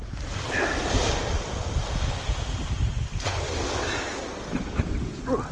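Small waves washing in over the sand at the water's edge, swelling twice about three seconds apart, with wind rumbling on the microphone.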